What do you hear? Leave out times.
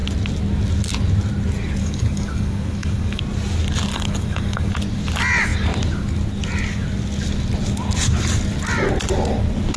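Paper candy wrapper crinkling and rustling as it is peeled off a stick lollipop, with scattered sharp clicks.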